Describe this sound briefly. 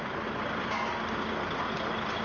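A heavy recovery truck's engine running steadily.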